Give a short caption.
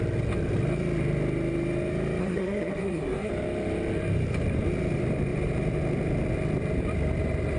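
Suzuki M800 V-twin motorcycle engine running at road speed, with wind noise over the mounted camera.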